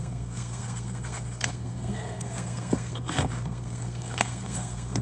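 Cord being drawn out of a rubber window seal to lip it over the tailgate frame as the glass is pressed in: a short rustle, then scattered faint scrapes and clicks, over a steady low hum.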